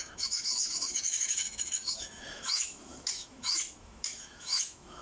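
Stainless blade of a Rough Rider skinner knife being stroked across a handheld Fallkniven CC4 ceramic pocket stone. A quick run of short rasping strokes for about two seconds, then slower single strokes about two a second.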